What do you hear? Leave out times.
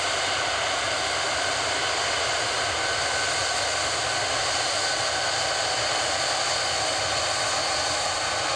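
Saab AJS-37 Viggen's Volvo RM8A afterburning turbofan running at taxi power: a steady, loud jet whine with high tones over the engine noise.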